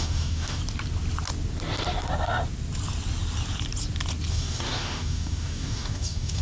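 Scattered small clicks, taps and rustles of fishing tackle and a caught fish being handled, over a low steady rumble.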